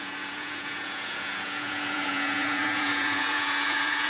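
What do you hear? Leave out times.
High-speed spindle of a desktop PCB drilling and milling machine running steadily while it cuts a copper-clad circuit board.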